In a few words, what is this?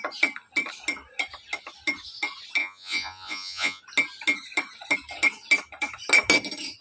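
spoon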